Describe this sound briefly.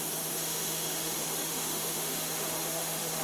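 SINMIC SC1325 ATC CNC wood router's spindle running and its bit routing a wooden panel: a steady machine noise with a high whine.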